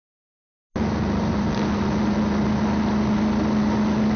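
Motorcycle running at a steady road speed, heard through a camera mounted on the moving bike: a steady engine hum under wind and road noise. It cuts in abruptly about a second in, after silence.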